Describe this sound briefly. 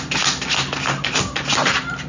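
Tarot cards being shuffled by hand.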